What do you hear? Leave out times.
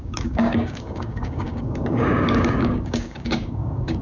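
Scattered light clicks and taps of small steel Swiss Army knife parts being handled and fitted onto brass rods by hand.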